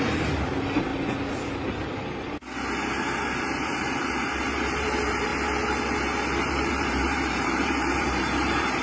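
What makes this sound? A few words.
heavy machinery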